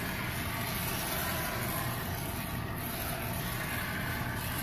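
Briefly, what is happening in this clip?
Aerosol can of Great Stuff black expanding spray foam hissing as foam is pushed out through its straw nozzle.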